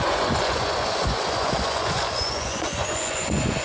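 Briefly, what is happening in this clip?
Radio-control model airplane engine sound running steadily.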